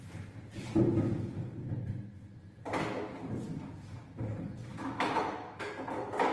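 A tall kitchen pantry cupboard being opened, with several knocks and rattles of doors and stored items being handled.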